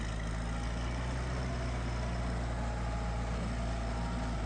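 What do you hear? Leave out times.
Kubota M704 tractor's diesel engine running steadily close by, a low, even drone.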